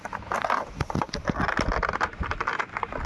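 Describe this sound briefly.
A Funko Pop box and its plastic packaging being handled and opened.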